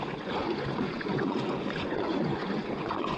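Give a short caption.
Water splashing and lapping around a stand-up paddleboard as it is paddled, with many small splashes and knocks.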